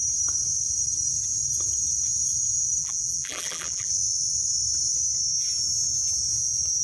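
Steady, loud, high-pitched drone of insects in the forest. About three and a half seconds in there is a brief scraping noise, with faint clicks from digging in soil and leaf litter.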